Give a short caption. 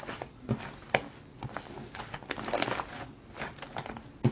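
Fluffy shaving-foam slime being stretched, folded and squeezed by hand. It makes irregular crackling pops and soft squishing as the airy slime tears and presses together.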